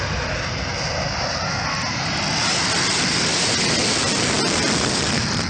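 Military aircraft flying past. Its engine noise swells about two and a half seconds in and fades again near the end.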